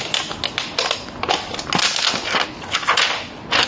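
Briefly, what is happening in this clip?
Thin clear plastic sheet crackling and crinkling as it is flexed and pulled by hand, in irregular sharp clicks.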